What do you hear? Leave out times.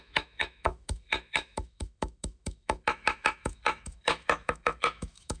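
Large kitchen knife mincing raw beef on a wooden cutting board.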